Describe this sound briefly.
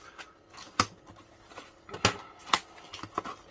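Cardboard parcel being cut open with a snap-off utility knife and its flaps pulled apart: a handful of sharp clicks and cracks of the blade through packing tape and cardboard, with rustling of the cardboard and bubble-wrapped packages being handled.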